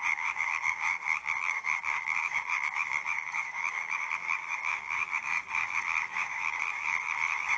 Meline, frogs
april peak frogs
Primorsko-Goranska županija, Hrvatska